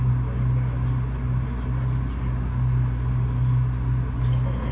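Otis Hovair air-cushion people mover car travelling along its guideway, heard from on board: a steady low hum with a light rushing noise over it.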